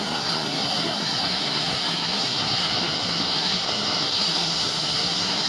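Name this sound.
propeller airplane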